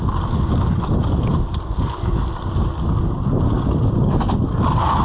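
Mountain bike rolling fast down a gravel trail: a steady rumble of tyres on loose gravel mixed with wind buffeting the microphone, and a few sharp clicks and knocks from the bike about four seconds in.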